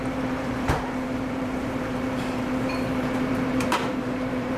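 Commercial wok range running with a steady roar and constant hum, with two sharp metal clinks of the ladle against the carbon-steel wok, about a second in and again about four seconds in.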